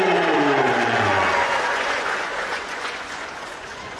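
Crowd applauding and cheering a fighter's introduction, fading steadily. Over it, the announcer's long, drawn-out call of the fighter's name falls in pitch and ends about one and a half seconds in.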